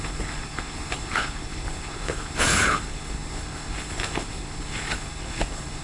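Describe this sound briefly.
Scattered clicks and knocks of hand tools, screws and a laminate panel being handled on a cluttered worktable.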